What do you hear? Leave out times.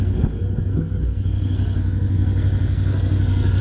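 Can-Am Outlander XMR 570's Rotax V-twin engine being ridden, revving up and down with the throttle.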